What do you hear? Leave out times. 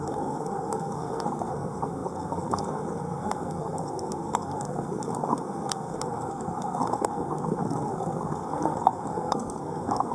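Underwater reef noise: a steady crackling made of many fine clicks, with scattered sharper clicks throughout.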